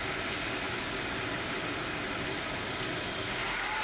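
Steady engine and machinery noise of vehicles and a large aircraft on an airfield apron. About three and a half seconds in it steps up louder, with a high hiss added.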